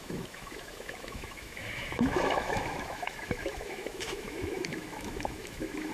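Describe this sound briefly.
Underwater water noise, heard from below the surface: muffled sloshing and gurgling that swells and fades, with a few sharp clicks.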